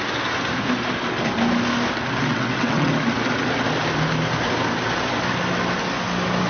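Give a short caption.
Three-rail O-gauge model trains running.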